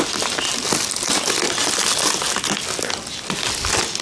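Plastic padded mailer crinkling and crackling irregularly as it is cut open with scissors.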